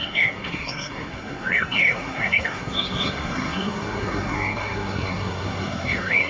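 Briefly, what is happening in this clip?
Small birds chirping: many short, quick chirps that rise and fall in pitch, coming in scattered clusters over a steady background hiss.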